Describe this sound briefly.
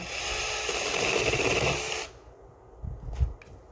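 Brushless battery-powered 6-inch mini chainsaw running in three short bursts.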